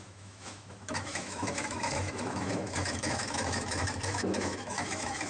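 Wire whisk beating a flour-thickened lemon sauce in a stainless steel saucepan, its wires scraping and rattling against the pan in quick strokes. It starts about a second in.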